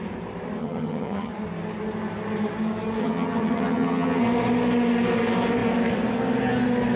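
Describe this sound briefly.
Mini stock race cars' four-cylinder engines racing around a paved oval, a pack of several cars.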